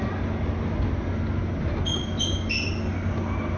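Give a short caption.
R68 subway train running into an underground station with a steady low rumble and hum, slowing down.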